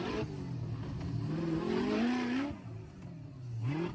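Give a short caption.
Off-road buggy engine revving in repeated throttle bursts as it climbs a muddy bank, the pitch rising and falling with each blip.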